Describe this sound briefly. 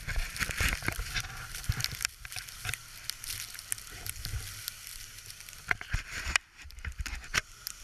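Sled scraping and rattling over snow at speed while towed behind a snowmobile, a constant run of irregular knocks and bumps mixed with wind on the microphone, and the snowmobile's engine running faintly ahead.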